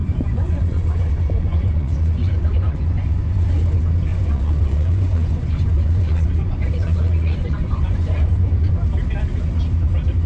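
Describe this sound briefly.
Tour boat's engines running at cruising speed, a loud, steady low rumble heard from inside the passenger cabin.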